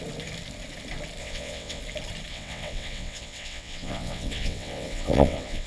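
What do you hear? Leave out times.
Underwater water noise through a camera's waterproof housing.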